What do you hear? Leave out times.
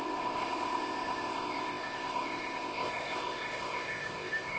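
SBB Re 460 electric locomotive pulling a passenger train away at low speed.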